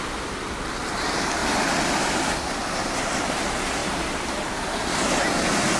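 Ocean surf, a steady rush that swells twice as waves wash in, once about a second in and again near the end.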